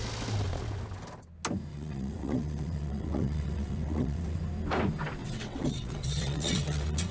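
Truck engine sound running steadily with a low drone and a pulse that repeats a little more than once a second. There is a sharp click about a second in.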